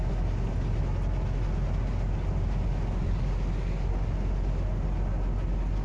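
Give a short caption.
Steady engine drone and road noise inside a truck's cab at highway speed.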